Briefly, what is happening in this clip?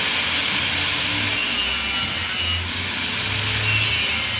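Electric angle grinder with an abrasive disc grinding the threaded steel end of a truck's rear axle spindle, part of reworking its damaged threads. It is a loud, continuous grinding hiss, and the motor's pitch wavers up and down as the disc is pressed on and eased off.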